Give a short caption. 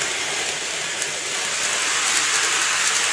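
N-gauge model electric trains running on layout track.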